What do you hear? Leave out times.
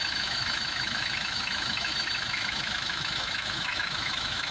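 Mitsubishi L200's 4D56 four-cylinder diesel engine idling steadily, heard close up in the open engine bay.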